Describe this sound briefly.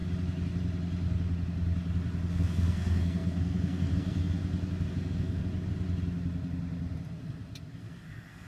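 A road vehicle's engine running steadily while driving, heard from inside the cab.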